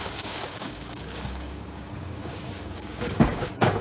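Clear plastic packaging rustling and crinkling as it is handled, with two sharper crackles near the end.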